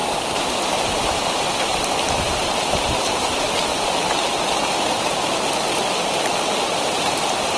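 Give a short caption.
Steady rain falling on the eagle nest and its microphone, an even hiss throughout. A few soft knocks stand out.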